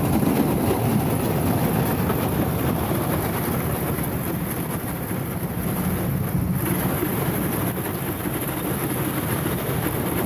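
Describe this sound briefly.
An aluminium jon boat driven by a mud motor breaks through thin river ice. The engine runs steadily under a constant crunching and grinding of ice against the hull.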